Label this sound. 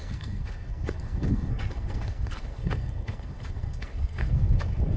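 footsteps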